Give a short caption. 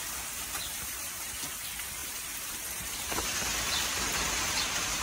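Light rain falling: a faint, steady hiss with scattered drops tapping.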